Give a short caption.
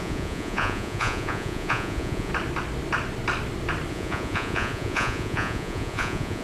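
Chalk writing on a blackboard.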